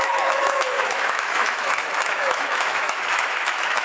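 Audience applauding: steady, dense clapping from a crowd in a gymnasium.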